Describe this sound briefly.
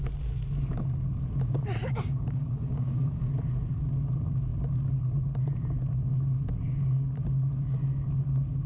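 Steady low rumble of a bicycle rolling over a sandy dirt trail: tyre noise and wind buffeting the bike-mounted camera's microphone.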